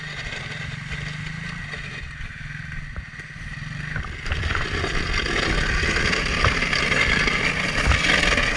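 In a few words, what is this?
small engine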